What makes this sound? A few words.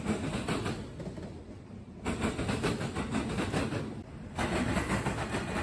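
freight train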